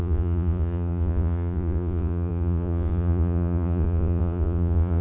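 Steady wind rushing over the microphone of a moving scooter, with the scooter's small engine and tyres running underneath.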